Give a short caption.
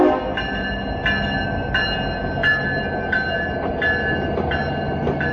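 Diesel locomotive horn sounding short blasts, mostly in pairs.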